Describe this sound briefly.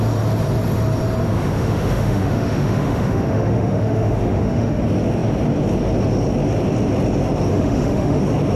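C-130 Hercules four-engine turboprops running as the transports taxi: a loud, steady propeller drone with a high whine above it.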